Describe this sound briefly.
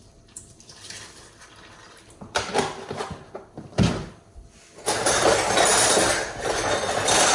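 Coffee being made in a glass mug with a metal teaspoon: scattered clinks of the spoon on glass and thunks of things set down on the counter.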